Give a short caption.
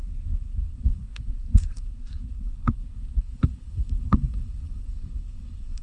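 Underwater sound heard through a submerged camera: a muffled low rumble of moving water, with scattered sharp clicks.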